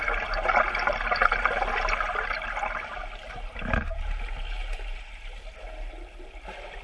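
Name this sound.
water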